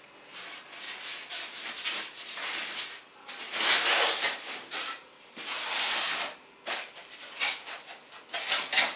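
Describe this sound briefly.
Hot-wire-cut expanded polystyrene foam pieces being pulled apart and handled: irregular rubbing and scraping of foam against foam, with a couple of sharp knocks.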